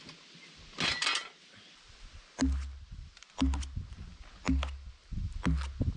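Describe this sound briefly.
Bark being scraped and torn off a log with a peeling knife, in a series of rasping strokes.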